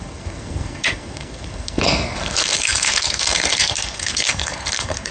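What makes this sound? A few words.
plastic wrapper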